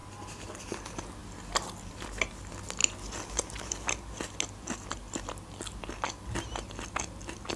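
Close-miked chewing of a bite of a KFC Twister wrap: irregular mouth clicks several times a second, the sharpest between about one and a half and two and a half seconds in.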